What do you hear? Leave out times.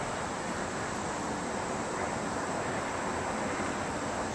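Steady, continuous traffic noise from a nearby highway.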